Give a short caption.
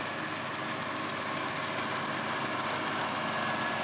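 John Deere 6930 tractor's six-cylinder diesel working under load, pulling a Richard Western muck spreader whose rear beaters are throwing muck. The sound grows steadily louder as the outfit approaches.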